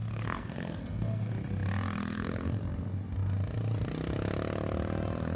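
Motocross bike engines revving as riders pass on the dirt track, rising in short bursts, then in one long climbing rev about two-thirds of the way through.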